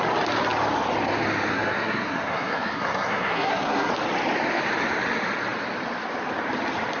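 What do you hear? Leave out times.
Road traffic passing the crossing: tyre and engine noise of several vehicles swelling up and fading away one after another.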